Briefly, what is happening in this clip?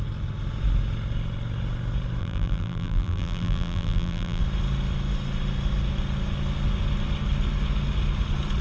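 Cruiser motorcycle engine pulling away from a stop and accelerating through the gears.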